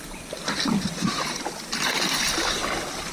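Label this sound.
boat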